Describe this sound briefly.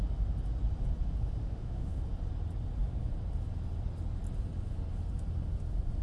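GAZ-A65R52 Next minibus on the move, heard from inside: a steady low engine hum and road rumble, with the engine note shifting slightly now and then.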